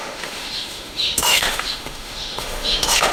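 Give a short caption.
Salad being tossed in a stainless steel bowl: leaves and cut vegetables rustle, and a metal utensil now and then clinks and scrapes sharply against the bowl.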